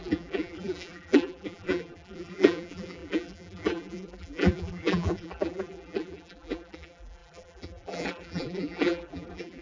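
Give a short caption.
Irregular crunching and crackling as dry, crumbly white clay chunks are bitten and chewed, mixed with pieces being broken and crumbled by hand in a bowl.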